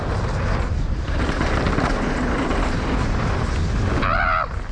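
Wind rushing over the mic of a helmet-mounted camera, mixed with tyre and dirt noise, as a downhill mountain bike descends at speed.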